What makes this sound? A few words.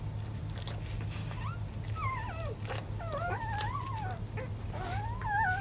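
puppy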